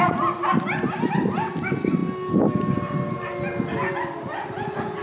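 A pack of wolves howling in chorus: many short yipping calls overlap with long howls, and one loud short call comes about two seconds in. In the second half a few long, steady howls hold on.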